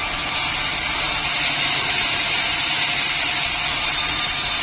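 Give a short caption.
Vertical band sawmill running with its blade cutting lengthwise through a meranti log.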